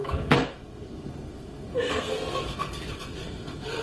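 A single sharp knock of something being shut indoors, like a door or cupboard, about half a second in. Quieter rustling and faint voice-like crying sounds follow from about halfway through.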